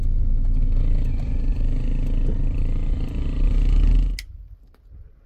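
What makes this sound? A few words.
car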